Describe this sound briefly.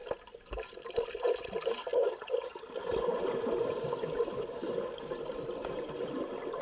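Underwater bubbling and gurgling of a scuba diver's exhaled air.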